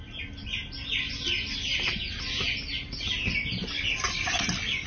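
Small birds twittering in fast runs of short, high chirps. A few sharp clicks come near the end.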